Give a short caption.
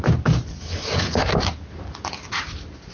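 A stack of sheets of grid paper rustling and tapping as it is handled and laid down on a cutting mat.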